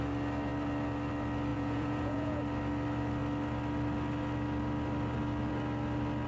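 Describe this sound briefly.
Yamaha Enduro two-stroke outboard motor running at a steady throttle while towing a banana boat, with water rushing past the hull. The engine note holds constant.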